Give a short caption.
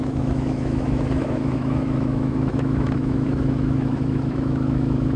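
Harley-Davidson V-twin motorcycle engine running steadily at highway cruising speed, heard from the bike itself as an even drone mixed with wind and road noise.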